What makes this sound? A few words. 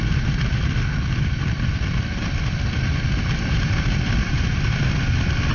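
motorcycle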